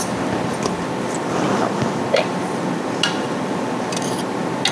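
A few sharp clicks and light knocks, about five in all, as noodles are tipped from a pot onto a ceramic plate; the loudest comes about three seconds in.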